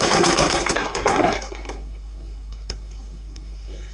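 Black mechanical sewing machine stitching at a fast, even rate of roughly ten stitches a second. It stops about one and a half seconds in, leaving only a faint hum and a single small click.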